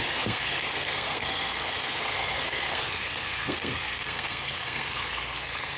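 A buttered cheese sandwich sizzling in a waffle iron, a steady hiss, with a sharp clunk just after the start as the waffle iron lid is closed and a lighter knock half a second later. Two faint knocks follow near the middle.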